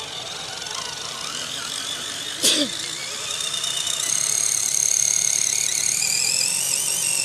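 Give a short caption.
Electric motor and geartrain of a radio-controlled scale crawler truck whining as it crawls over a dirt trail.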